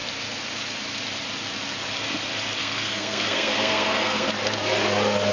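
Chicken masala sizzling in a large iron kadai as a long iron ladle stirs it. The sizzle swells in the middle, with a couple of ladle knocks against the pan, over a steady low hum.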